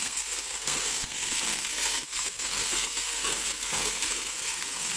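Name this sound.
frying food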